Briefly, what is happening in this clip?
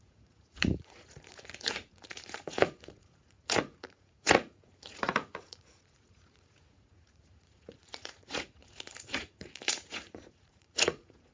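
Glossy slime mixed with foam beads being squeezed, stretched and peeled by hand: irregular clusters of sticky pops, crackles and tearing sounds, with short quiet gaps between them.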